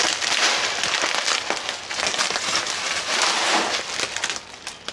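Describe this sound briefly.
Bubble wrap crinkling as it is cut and pulled open by hand, with sharp snaps scattered throughout.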